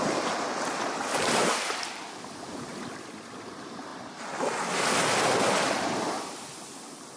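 Sea waves breaking on a beach: two swells of surf, each building and washing out over a couple of seconds. The first has a sharper splash about one and a half seconds in.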